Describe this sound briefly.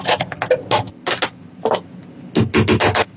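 Small metal parts of a rusty antique pencil sharpener clicking and knocking against each other and the vise as they are handled and taken apart. The clicks come at irregular intervals.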